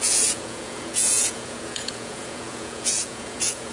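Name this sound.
spray paint can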